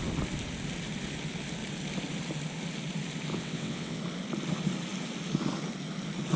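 Steady rush of water splashing from a pond's aerating fountain.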